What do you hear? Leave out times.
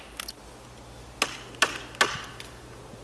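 A wooden baton striking the spine of a SOG Vulcan folding knife whose blade is set across a branch, driving it through the wood.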